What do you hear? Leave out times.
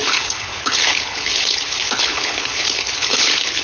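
Clams tumble from a basket into a hot steel wok and sizzle.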